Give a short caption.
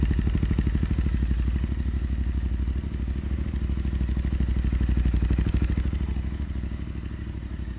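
Royal Enfield Interceptor 650's parallel-twin engine idling through Powerage short slip-on exhausts with the baffles in, not very loud.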